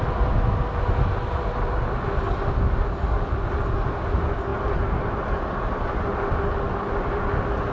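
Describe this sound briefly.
Lectric XP e-bike's hub motor whining steadily while riding, its pitch drifting slightly with speed, over low wind rumble on the microphone.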